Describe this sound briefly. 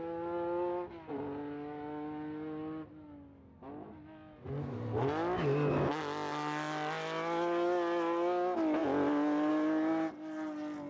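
Lancia Stratos Gr.4 rally car's Ferrari Dino 246 V6 accelerating hard, the pitch climbing in each gear and dropping back at every upshift.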